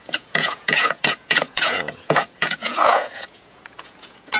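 Metal spoon scraping and knocking against a mortar and an aluminium cooking pot as pounded paste is scooped across: a quick run of sharp clinks and scrapes, then one clank near the end.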